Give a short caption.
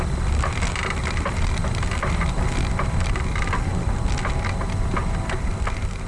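Vehicle driving along a dirt trail.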